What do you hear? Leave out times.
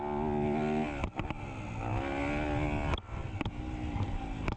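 Motocross dirt bike engine revving hard and backing off again and again, its pitch climbing and falling through the gears, with frequent short sharp knocks.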